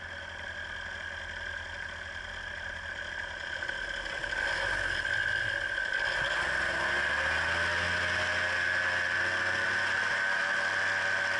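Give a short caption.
Paramotor engine and propeller running at part throttle.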